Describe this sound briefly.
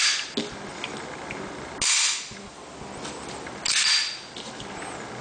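Rock Island Armory 1911 pistol's action being worked by hand.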